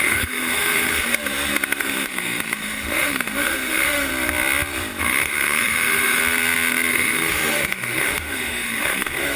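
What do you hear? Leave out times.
2007 Polaris Outlaw 525 quad's single-cylinder four-stroke engine revving up and dropping off again and again as the throttle is worked through a lap of a motocross track. A few sharp knocks come through along the way.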